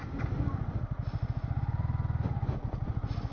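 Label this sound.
motorcycle engine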